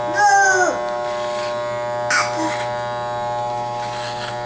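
Corded electric hair clippers running with a steady buzzing hum while cutting hair. A brief voice cuts in about half a second in, and there is a short sharp sound a little over two seconds in.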